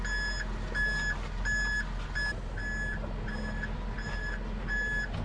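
A vehicle reversing alarm beeping steadily, about three beeps every two seconds, over the steady low rumble of a machine's engine running.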